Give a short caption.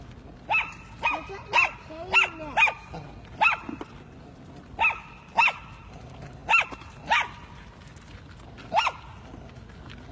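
Small white dog barking defensively, sharp high-pitched barks in quick runs of two to four separated by short pauses, kept up without stopping.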